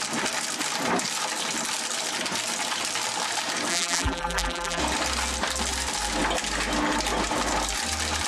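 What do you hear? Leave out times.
Twin-shaft shredder's steel cutter discs crushing a plastic computer keyboard: dense cracking and clattering of plastic keys and fragments breaking and rattling between the shafts.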